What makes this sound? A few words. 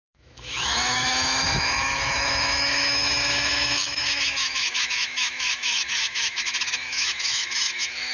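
rotary tool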